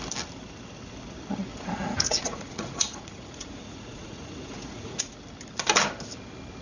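Small handling noises of washi tape and planner paper: scattered light clicks and rustles, the loudest crackle about five and a half seconds in.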